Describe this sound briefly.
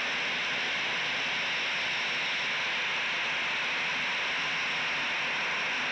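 Jet engines of a twinjet airliner taxiing at low thrust in a heavy rain shower: a steady wash of rain and engine noise with a thin high engine whine held above it.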